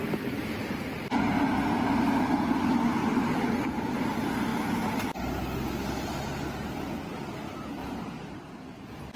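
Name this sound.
traffic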